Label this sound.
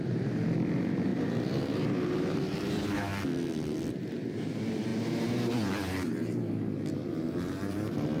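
motorcycle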